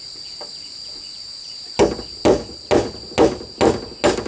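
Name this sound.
hammer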